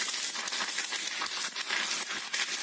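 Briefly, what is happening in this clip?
Mustard seeds popping and sputtering in hot oil in a small pan, the tempering for a sambar.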